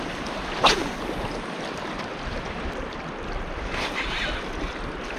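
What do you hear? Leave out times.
Inflatable PVC boat under way on a mountain river: steady rushing of water and wind on the microphone.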